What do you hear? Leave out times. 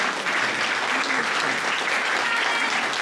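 Audience applauding, a dense, steady clapping from a full hall.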